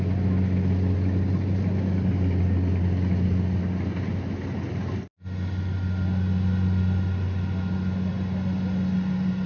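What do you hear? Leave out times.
Kubota DC70 Plus combine harvester's diesel engine running steadily as the machine crawls through the paddy, a deep even hum.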